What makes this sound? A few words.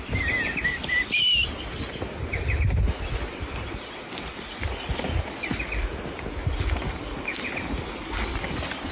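footsteps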